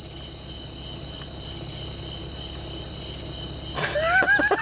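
Crickets chirping steadily, with two continuous high tones and a pulsing trill, over a low steady rumble. About four seconds in, a person's voice cuts in loudly with a wavering, pitch-bending cry.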